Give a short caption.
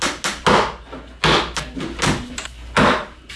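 Hands striking the top board of an IKEA KALLAX shelf unit, driving it down onto its dowels: about ten sharp knocks on the board, irregularly spaced.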